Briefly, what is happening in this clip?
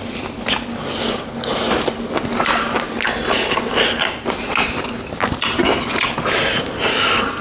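Close-miked chewing and mouth sounds of a person eating pork curry with rice by hand.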